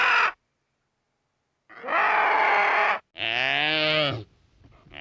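Two harsh, rasping vulture calls, then a drawn-out moaning call from an oryx whose pitch rises and falls, with fainter short calls near the end.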